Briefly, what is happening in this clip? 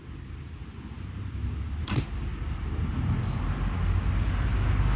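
Road traffic passing, a low rumble that swells and fades.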